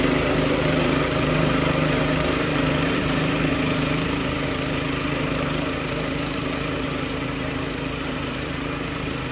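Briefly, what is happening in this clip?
Gas snowblower engine running at a steady speed while clearing snow, its sound growing steadily fainter as the machine moves away.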